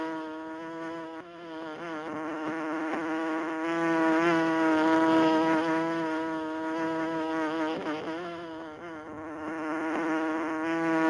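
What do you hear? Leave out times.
Bee buzzing in flight.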